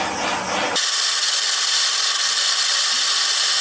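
Handheld gas torch burning with a steady hiss as it heats a chainsaw crankcase's bearing pocket for a heat-fit bearing install. About a second in, the hiss abruptly turns thinner and higher.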